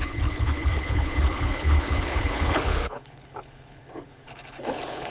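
Rapid mechanical clatter with a heavy, pulsing low end that stops abruptly about three seconds in, followed by a few faint clicks.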